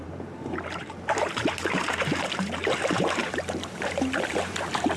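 Water splashing irregularly as a hooked fish thrashes at the surface beside a boat and is brought to a landing net, starting about a second in.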